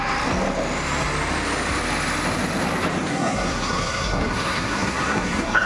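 XCMG wheel loader's diesel engine running as the machine works, a dense, steady machinery noise. A short high tone sounds briefly near the end.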